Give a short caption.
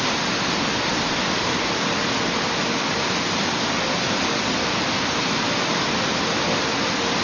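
Waterfall.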